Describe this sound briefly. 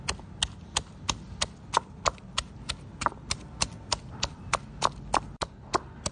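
Stone pestle pounding chilies and garlic in a stone mortar into a chili-garlic paste.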